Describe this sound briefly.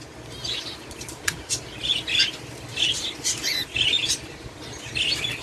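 Cockatiels chirping in many short high calls.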